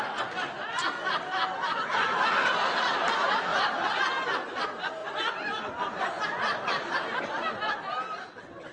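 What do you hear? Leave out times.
Studio audience laughing.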